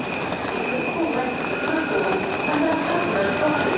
Victoria St, London, Vereinigtes Königreich - London - Victoria Station - subway
At the subway in London Victoria Station - steps, people, trains arriving and leaving - automatic announcement "mind the gap"
soundmap international:
social ambiences, topographic field recordings
England, United Kingdom, 18 March 2022